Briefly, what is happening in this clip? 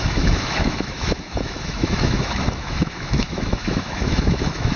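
Water rushing and splashing along the hull and outrigger of a Hobie Mirage Tandem Island sailing trimaran under way, with wind buffeting the microphone.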